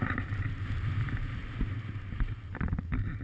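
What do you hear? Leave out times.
A snowboard sliding and carving down packed snow.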